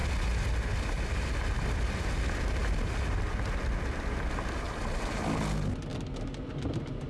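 Loud wind and road noise rushing over the microphone of a moving vehicle. About five seconds in it cuts abruptly to a quieter car cabin with a steady low engine hum and light ticks.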